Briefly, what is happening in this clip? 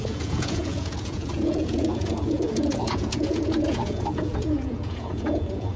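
Domestic pigeons cooing.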